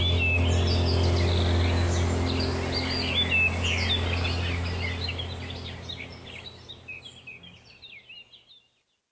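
Small birds chirping over a low steady hum, the whole sound fading away to silence about seven or seven seconds in.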